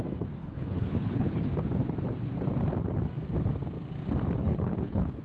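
Heavy wind buffeting the microphone while travelling by road, with the rumble of the moving vehicle beneath it; steady throughout.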